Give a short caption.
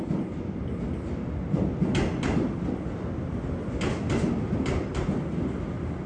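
A Seoul Subway Line 1 electric train's wheels passing over a rail joint: a steady rolling rumble broken by repeated clusters of clacks as each bogie's wheelsets strike the joint gap.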